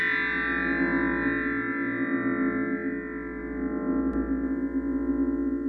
Soundscapes > Nature
The resonant sound of a large car spring after being struck by a hammer. Long, multi-timbral, resonant tail, 25 seconds.